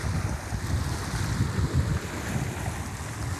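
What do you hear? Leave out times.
Small waves breaking and washing over a pebble beach of the Black Sea.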